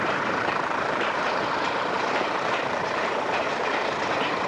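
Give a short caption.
A train running, heard from an open carriage window: a steady rush of wind and running noise, with the two English Electric Class 20 diesel locomotives working at the head.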